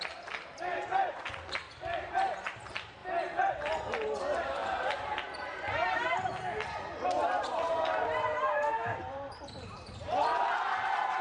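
Indoor basketball play: the ball bouncing on the hardwood court as it is dribbled, and sneakers squeaking on the floor in many short chirps as players cut and stop, with players' voices in the hall. The sound swells louder near the end.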